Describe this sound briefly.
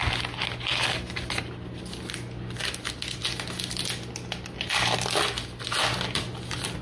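Plastic trading-card pack wrapper being torn open and crinkled by hand.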